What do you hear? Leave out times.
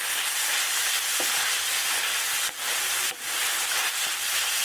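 Minced meat sizzling in a frying pan, a steady loud sizzle with occasional stirring clicks.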